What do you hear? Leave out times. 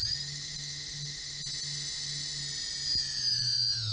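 Unpropped brushless quadcopter motors, driven by their ESCs from the transmitter throttle, spin up quickly and run at a steady speed with a high whine.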